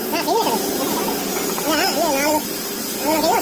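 A high-pitched voice making short, warbling babbling sounds in three brief phrases about a second apart, over a faint steady hum.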